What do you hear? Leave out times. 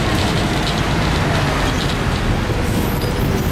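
Cummins LT10 diesel engine of a 1993 Leyland Olympian double-decker bus running on the road, heard from inside the saloon, with a low drone that steps up and down as engine speed changes.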